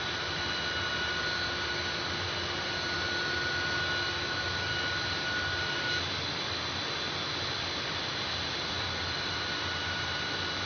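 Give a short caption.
Printing and coating plant machinery running.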